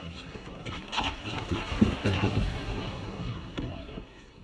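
Water splashing and sloshing around a Wayfarer sailing dinghy's hull as it capsizes and rolls over to lie fully upside down, loudest about two seconds in. Low wind rumble on the microphone.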